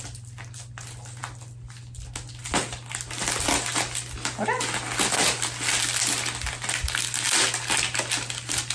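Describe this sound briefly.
Clear plastic packaging around a vacuum-compressed plush teddy bear being handled and opened.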